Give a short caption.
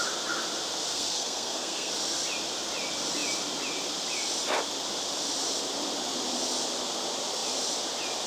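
Outdoor ambience: a steady chorus of insects.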